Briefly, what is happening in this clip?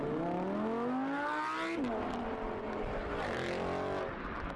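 Sports car engine accelerating hard.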